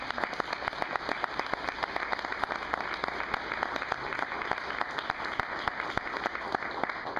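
Audience applauding: many people clapping densely and steadily, dying away near the end.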